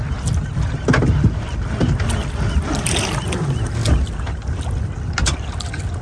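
Small boat on the water: a steady low rumble with wind on the microphone, and a few sharp knocks, the loudest about a second in.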